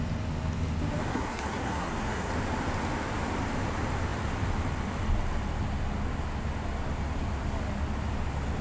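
Steady rushing noise with a low rumble. A low droning hum underneath stops about half a second in, where the sound changes.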